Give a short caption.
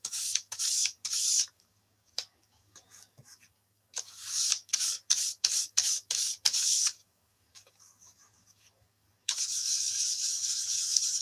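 Ink blending brush rubbed over cardstock: bursts of quick, scratchy back-and-forth strokes alternate with longer stretches of continuous rubbing, with short pauses between passes.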